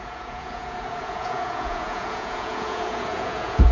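Rebuilt truck engine with a COMP Cams Thumpr hydraulic roller cam running, with its radiator fans blowing hard: a steady hum and rush that grows louder over the first couple of seconds. A short low thump comes near the end.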